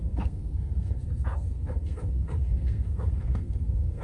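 A bouldering climber's hands and rock shoes scuffing and scraping on granite in a string of short, irregular scratches as the climber moves up the face, over a steady low rumble.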